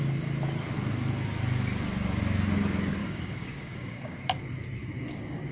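A low motor hum that climbs in pitch for about a second midway, then drops away and grows quieter, with a single sharp click near the end.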